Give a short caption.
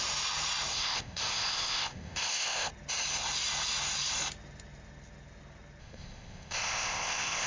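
Airbrush spraying paint, its air hiss starting and stopping with the trigger in short bursts and longer passes.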